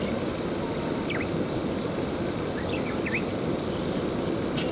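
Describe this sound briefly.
Steady low rush of the flowing river.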